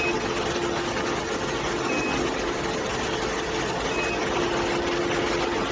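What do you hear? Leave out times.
Factory floor machinery noise.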